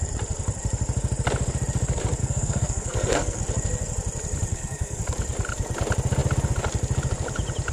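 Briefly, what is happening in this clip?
Motorcycle engine running as it is ridden along a dirt road, with a few sharp knocks scattered through.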